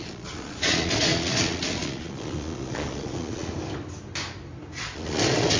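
A utility knife scraping along a wooden straightedge as it scores a fiber-cement (Hardiflex) board, in repeated scraping strokes. The strokes are loudest about half a second in and near the end.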